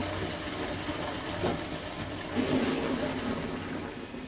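A rushing, hissing noise that starts suddenly, swells again about two and a half seconds in and dies away near the end.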